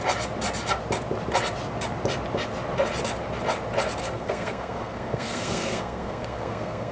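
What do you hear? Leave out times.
Pen writing on a sheet of lined paper laid on a wooden desk: a run of short, quick scratching strokes as words are written.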